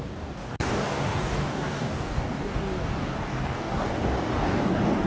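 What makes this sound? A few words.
surf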